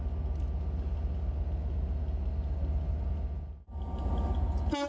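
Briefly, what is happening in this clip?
Train running with a deep, steady engine drone.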